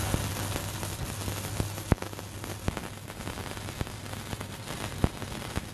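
ESAB HandyArc Mig 200i inverter welder running a gasless, flux-cored MIG arc on steel plate: a steady crackling sizzle, with scattered sharp pops of spatter.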